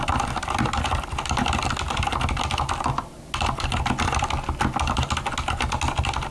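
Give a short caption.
Continuous typing on a Durgod Fusion mini mechanical keyboard with Cherry MX Silent Red switches and PBT double-shot Cherry-profile keycaps: a dense run of dampened keystrokes.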